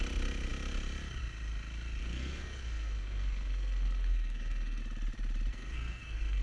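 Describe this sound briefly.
Dirt bike engine running along a trail, its revs rising and falling over a heavy low rumble.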